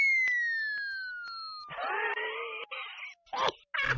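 A long falling whistle tone, sliding steadily down from high to low over about three and a half seconds. About two seconds in, a harsh, noisy cry joins it for about a second.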